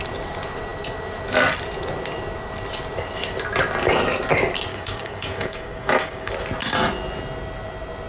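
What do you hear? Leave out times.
Scattered clicks, taps and clinks of kitchen work at a stone countertop, where rolled dough is being cut into strips with a pastry wheel.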